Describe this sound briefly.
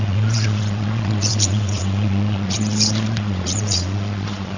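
Australian magpies foraging in loose straw: irregular short, crisp rustles and pecks as their bills probe and snatch roaches, over a steady low hum.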